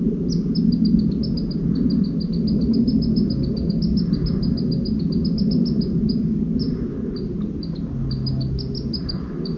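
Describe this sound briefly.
Red squirrel chirping at an intruder: long runs of quick, high chirps repeating over and over, the squirrel's alarm call at a person nearby.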